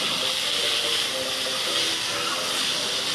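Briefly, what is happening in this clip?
Steady, even high-pitched hiss of outdoor ambience, with a faint lower murmur beneath it.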